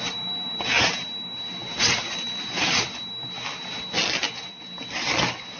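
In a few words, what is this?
plastic wrapping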